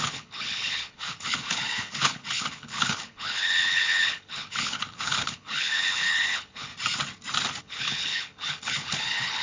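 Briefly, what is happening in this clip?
LEGO Mindstorms EV3 motors of a MindCub3r robot turning and flipping a Rubik's cube.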